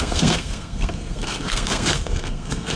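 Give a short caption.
Paper and cardboard rustling as a hand flips through books, magazines and papers standing upright in cardboard boxes, with scattered light taps and knocks.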